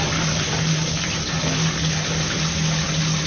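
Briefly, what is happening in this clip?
Water jetting at full pressure from an open copper tub-spout pipe and splashing into a bathtub, a steady rush with a constant low hum beneath it, as the line through a newly installed shower valve is flushed out.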